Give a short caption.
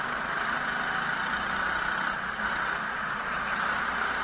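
Go-kart's small petrol engine running at speed, heard onboard, its pitch easing and rising again through the corners over a steady hiss.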